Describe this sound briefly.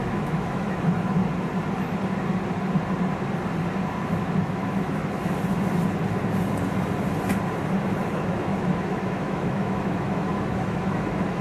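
Interior running noise of a JR West 221 series electric train gathering speed after departure, a steady low rumble and hum that grows slightly louder, with a thin steady tone above it.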